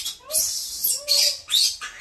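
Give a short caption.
Baby monkey crying in short, high-pitched squeaky bursts, many in quick runs with brief pauses between them.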